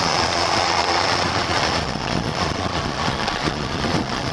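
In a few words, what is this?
motorbike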